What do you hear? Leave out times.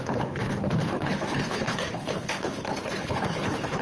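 Wire whisk ticking and scraping rapidly and irregularly against a stainless steel bowl, stirring dark chocolate into thick hot pastry cream as it melts.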